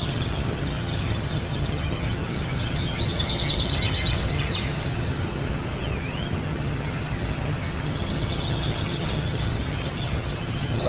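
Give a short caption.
Countryside ambience heard from a moving bike: a steady low wind rumble, with small birds singing quick high trills on and off.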